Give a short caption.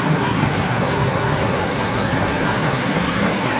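A formation of red fire department helicopters, large Super Puma types and smaller Dauphin types, flying low overhead.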